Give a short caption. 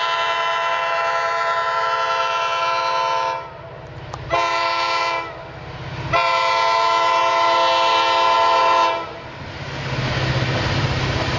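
Freight diesel locomotive's multi-chime air horn sounding the grade-crossing signal: two long blasts, a short one and a final long one.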